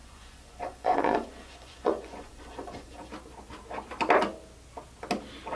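Tools and small parts being handled on a wooden workbench: a brief rustle, then a few scattered clicks and knocks, the sharpest about four seconds in.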